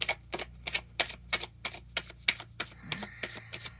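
Deck of tarot cards being shuffled by hand: a fast, irregular run of crisp clicks and snaps, several a second, as the cards strike one another.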